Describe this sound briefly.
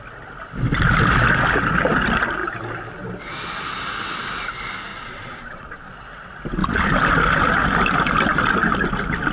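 Scuba diver breathing through a regulator underwater.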